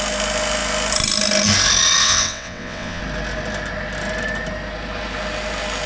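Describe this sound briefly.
Woodland Mills bandsaw blade sharpener running with a steady motor hum.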